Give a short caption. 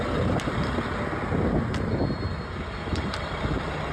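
Busy road traffic passing close by: a steady rumble of car and bus engines and tyres.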